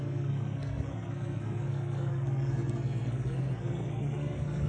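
A boat engine running with a steady drone, its pitch shifting slightly about three and a half seconds in, over a wash of water noise.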